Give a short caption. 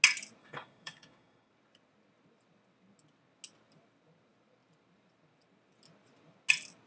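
Small metal clicks and clinks from a screwdriver working the tiny bezel-frame screws of a MacBook LCD and setting them down.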